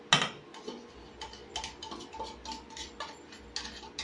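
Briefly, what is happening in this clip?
A spoon scraping and clinking inside tin cans as condensed milk and cream are emptied into a pot: many light, irregular clicks.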